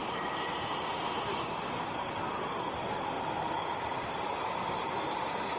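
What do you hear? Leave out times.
Radio-controlled scale model trucks running, over a steady background of crowd chatter.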